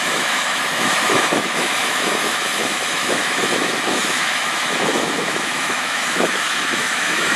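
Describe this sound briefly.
John Deere 9520RX track tractor running under load while pulling a grain cart.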